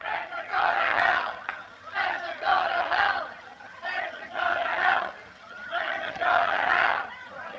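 A crowd of adults shouting together in four loud bursts, roughly two seconds apart, like a chant.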